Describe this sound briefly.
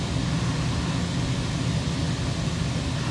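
A steady low mechanical hum, like a motor or fan running. Over it, a few sharp clicks and taps.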